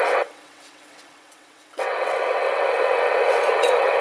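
Open-squelch FM receiver hiss from a Yaesu FT-991A's speaker, a steady rushing static with no signal on the channel. It cuts out about half a second in and comes back suddenly a second and a half later.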